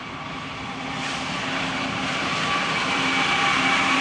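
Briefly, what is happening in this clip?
Westbound BNSF intermodal train drifting downgrade.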